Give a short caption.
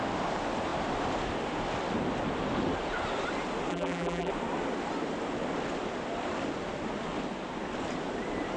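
Ocean surf washing continuously onto a sandy beach, with wind buffeting the microphone.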